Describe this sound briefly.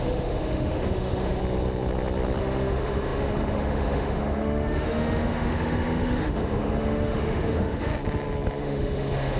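Racing motorcycle's engine at speed on track, heard onboard, its pitch repeatedly climbing under throttle and dropping sharply as it shifts and brakes for corners.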